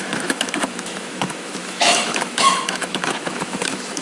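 Computer keyboard keys clicking in quick, uneven strokes as code is typed, with a short cough-like burst about two seconds in.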